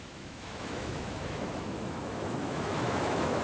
Felixstowe beach waves very close spray stereo
Field recording of waves breaking on Felixstowe Beach in Suffolk, England. Recorded using a stereo microphone and Zoom H4 recorder close to the water to try and capture the spray from the waves. Wind shield was used but a little bit of wind exists on the recording with a HPF used to minimise rumble.
Beach, England, Felixstowe, Field-Recording, nature, north-sea, Ocean, Sea, spray, Stereo, Suffolk, Summer, Water, Waves, wind